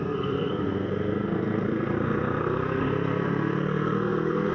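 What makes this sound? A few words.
motorcycle engine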